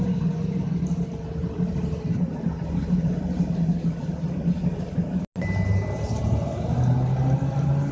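Inside a moving trolleybus: a steady low hum with the electric traction motor's whine over it, the whine easing slightly downward at first and then, after the sound cuts out briefly about five and a half seconds in, rising steadily in pitch as the trolleybus picks up speed.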